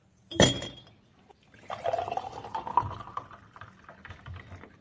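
A sharp glass clink about half a second in. Then watermelon juice is poured in a stream into a glass mason-jar mug, the pouring sound rising in pitch as the jar fills.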